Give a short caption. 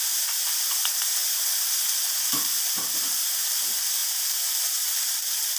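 Stir-fry sizzling steadily in a hot non-stick wok as a wooden spatula stirs it, with scattered soft knocks and scrapes of the spatula on the pan.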